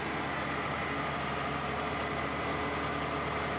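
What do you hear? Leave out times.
Caterpillar diesel generator set running steadily at governed speed.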